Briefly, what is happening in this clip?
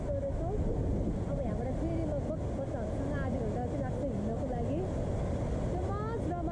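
Steady, loud rush of a waterfall and its swollen mountain stream, an unbroken roar of falling and churning water, with a woman's voice talking over it.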